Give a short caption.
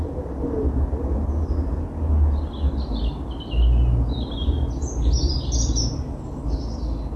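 Small garden birds singing and chirping in short clusters of quick high notes, in two main bouts with a lull between, over a low steady rumble.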